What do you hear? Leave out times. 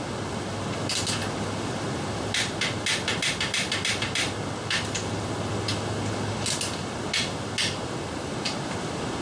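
Socket ratchet clicking in several quick runs of strokes with pauses between, as the motor-mount bolts on an engine are run down toward their 45 ft-lb torque.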